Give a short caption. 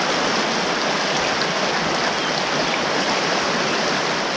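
Fast-flowing river current running past the bank: a steady, even wash of water noise.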